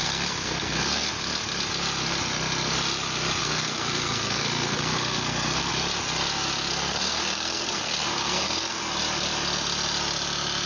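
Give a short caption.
Small lawn mower engine on a walk-behind mower converted into a ride-on go-kart, running hard as it is driven along.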